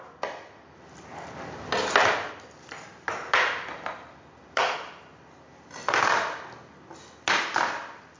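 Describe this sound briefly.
Knife cutting and scraping through a raw lamb leg on a plastic cutting board: irregular knocks and scrapes of the blade against the board, with pieces of meat and bone set down on it.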